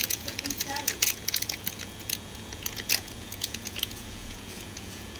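A run of small, sharp clicks and light rustles, thickest in the first half and thinning out later, over a steady low hum.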